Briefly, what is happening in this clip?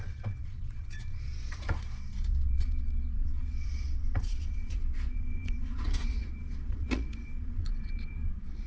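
Workshop tool work on a brushcutter's recoil starter.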